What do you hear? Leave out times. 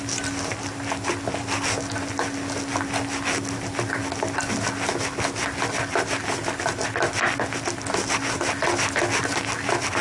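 A spoon stirring thick gram-flour (besan) dhokla batter in a bowl just after Eno has been added: quiet soft scraping with many light ticks against the bowl.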